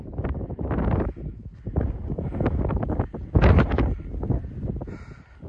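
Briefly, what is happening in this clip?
Strong gusting mountain wind buffeting the microphone in irregular loud blasts.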